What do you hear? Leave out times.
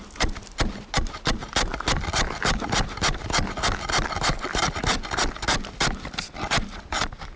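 Steel ice chisel chopping a fishing hole through ice: rapid repeated strikes crunching into ice and slush.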